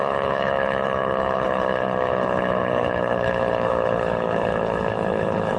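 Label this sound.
siren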